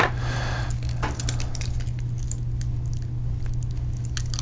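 Handling noise as a plastic clip is worked off a steel watch bracelet: a sharp plastic crackle at the start, then scattered small clicks and rustles, over a steady low hum.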